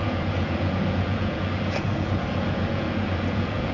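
Steady low mechanical hum, with one light click about two seconds in.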